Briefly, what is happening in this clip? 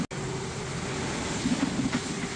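Rotary floor machine running steadily, its spinning pad scrubbing wet stripping solution into a hardwood floor to cut through layers of built-up wax.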